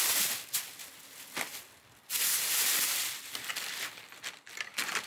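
Plastic wrapping rustling and crinkling as a rolled inflatable paddle board is pulled out of its bag, in two stretches: one right away and one about two seconds in. A few short sharp knocks fall between and after.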